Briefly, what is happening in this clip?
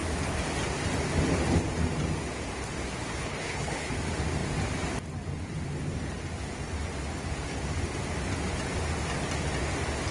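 Steady heavy rain falling, a dense even hiss.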